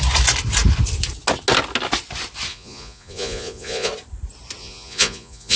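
Handling noise from things being moved about in a vehicle cab: scattered clicks, rustles and light knocks, with a rumble of handling in the first second and one sharp knock about two seconds in.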